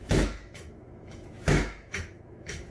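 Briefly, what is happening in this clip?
Rattan sword repeatedly striking a freestanding punching bag in pell practice.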